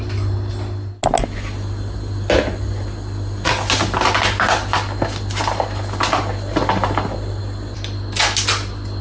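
Two sharp clicks about a second in, then the rustle and crinkle of a plastic flour bag as flour is poured into a plastic mixing bowl. Another short rustle near the end, from a yeast sachet being shaken out.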